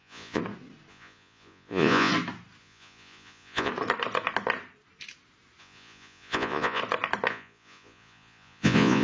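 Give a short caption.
Small brass pipe fittings being handled in gloved hands: metal clinks, with scraping and rubbing as threaded parts are turned against each other and set down on a wooden bench. It comes in a series of short bursts with single clicks between.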